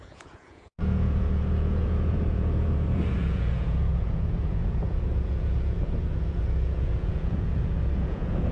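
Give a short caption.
Polaris RZR XP Turbo side-by-side driving on a dirt trail, heard from on board.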